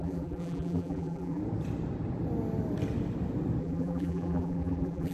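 Steady low rumble of a metro station platform, with a faint whine that bends in pitch about two and a half seconds in.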